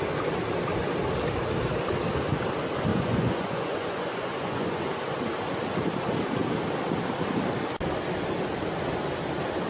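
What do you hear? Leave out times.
Steady rushing of a mountain stream tumbling over rocks.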